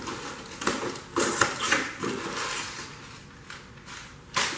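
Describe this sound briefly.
A small parts box and its packaging being opened and handled by hand: irregular clicks, clacks and rustles.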